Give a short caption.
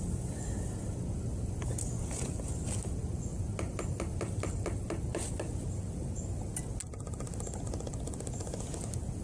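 Metal spoon stirring split pea soup in a steel canteen cup.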